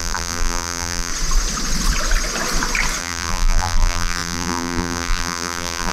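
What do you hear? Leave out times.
Small creek's water trickling.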